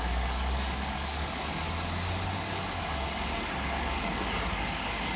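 Standing steam locomotive giving off a steady hiss of steam, with a low rumble under it that fades out about four seconds in.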